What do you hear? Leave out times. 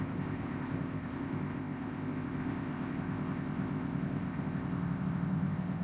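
2012 Dodge Challenger SRT8 392's 6.4-litre HEMI V8 with its exhaust resonators deleted, picked up at the rear bumper while cruising.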